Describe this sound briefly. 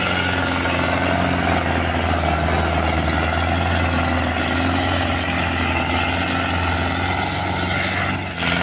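Belarus tractors' diesel engines running hard under load as they tow a stuck tractor through mud, a loud steady clattering drone whose pitch rises and falls a little.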